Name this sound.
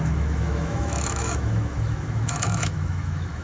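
miter saw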